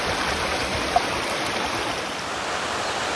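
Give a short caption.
Rocky creek rushing steadily over stones and shallow riffles, a constant even wash of water.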